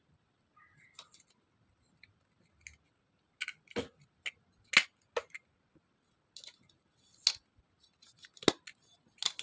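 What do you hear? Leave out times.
Scattered sharp plastic clicks and taps from handling a folded tripod selfie stick and snapping its Bluetooth remote into the holder on a leg.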